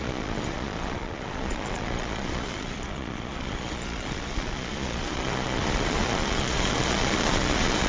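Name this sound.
wind noise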